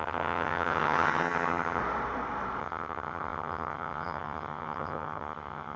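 Road traffic on the bridge: a vehicle passes, swelling to its loudest about a second in and then slowly fading away.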